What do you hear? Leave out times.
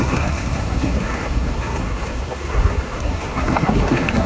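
Small sea waves lapping and trickling against shoreline rocks, over a low steady rumble, with a few faint scattered clicks.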